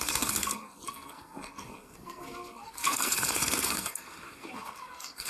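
Crested myna bathing in a plastic basin, fluttering its wings in the water in quick splashing bouts: one at the start, another about two and a half seconds in lasting about a second, and a fainter one near the end.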